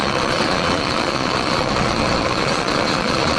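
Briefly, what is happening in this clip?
Fire trucks' engines running at idle.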